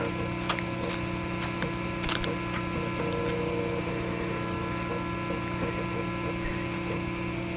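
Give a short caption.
Steady electrical hum, even and unchanging throughout, with a few faint ticks and small noises above it.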